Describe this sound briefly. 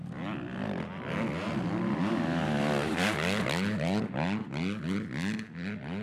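Four-stroke single-cylinder engines of Suzuki RM-Z250 motocross bikes revving hard through the gears, in several loud passes whose pitch climbs and drops.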